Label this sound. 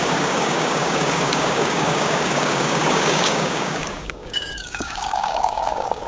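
stream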